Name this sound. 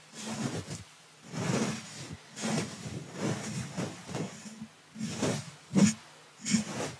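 brush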